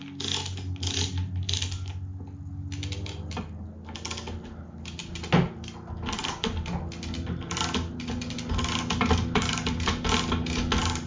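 Lever-action chain hoist worked by hand: runs of rapid ratchet-and-pawl clicking with each stroke of the lever as a heavy load is let down gently the last few inches. A steady low hum runs underneath.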